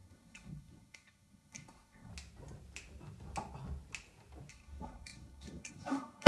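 Finger snaps counting off a medium swing tempo, about one every 0.6 seconds. About six and a half seconds in, the jazz quartet of alto saxophone, piano, double bass and drums comes in together, much louder.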